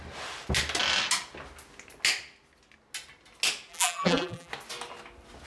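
Irregular clatter of small hard objects being rummaged through, a string of sharp knocks and clicks, as orange plastic wall plugs are fetched from among the tools.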